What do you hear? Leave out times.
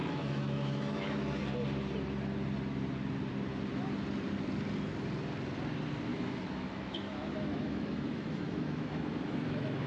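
Steady engine drone with a hum on several pitches, over traffic noise from the road.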